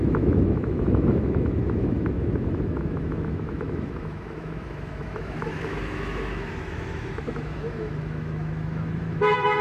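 Low road rumble of a car driving in city traffic, with a vehicle passing close by about six seconds in. Near the end a car horn sounds loudly, one steady note held for about a second.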